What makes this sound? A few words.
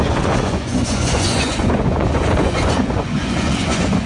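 freight train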